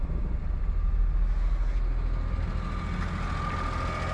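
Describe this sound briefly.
Daihatsu Hijet kei truck's small three-cylinder engine idling steadily.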